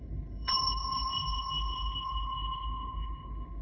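A single bell-like ding, struck once a little under a second in, ringing out clear and fading slowly over about three seconds.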